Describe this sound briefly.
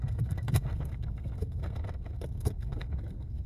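Small metal clicks and clinks, scattered and irregular, as a golf cart motor's brush holder, with its carbon brushes, coil springs and brass terminals, is handled and fitted into the motor's end housing. A low steady background hum lies under them.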